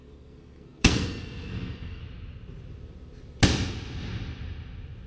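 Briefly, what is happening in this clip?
A tennis ball gun firing about ten sharp, loud bangs.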